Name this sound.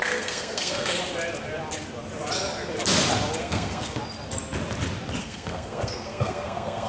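scoreboard buzzer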